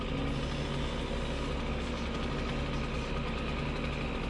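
Grapple truck's engine running steadily while it powers the hydraulic grapple crane.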